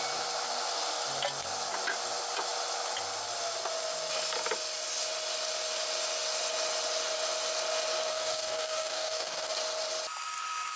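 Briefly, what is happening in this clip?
Pork and greens sizzling in a frying pan with a miso sauce, stirred with wooden chopsticks, with a few sharp clicks of the chopsticks against the pan.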